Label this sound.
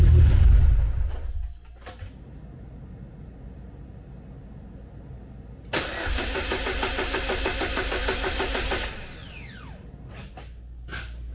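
car engine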